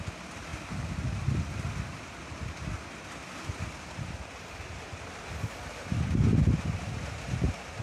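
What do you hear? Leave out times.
A steady hiss of falling water.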